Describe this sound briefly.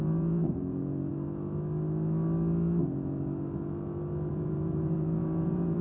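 Mercedes-AMG GT S's twin-turbo 4.0-litre V8 under full-throttle acceleration from a launch-control start, heard from inside the cabin. The engine note climbs and drops back at five upshifts of the seven-speed dual-clutch gearbox, the shifts coming further apart.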